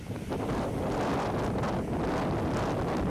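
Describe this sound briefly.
Wind gusting across a phone's microphone in loud, uneven rushes, with ocean surf breaking on the beach underneath.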